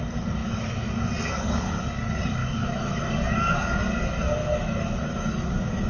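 Motor scooters running past along the street, a steady low engine drone picked up by a security camera's microphone.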